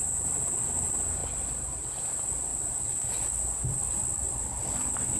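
Insects trilling steadily in one high, unbroken tone, over a low rumble, with two faint knocks a little past the middle.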